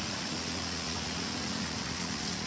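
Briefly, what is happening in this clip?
Steady low rumble of a motor vehicle engine running, under an even background hiss.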